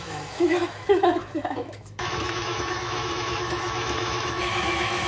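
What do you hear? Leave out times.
KitchenAid Classic Plus stand mixer whisking batter.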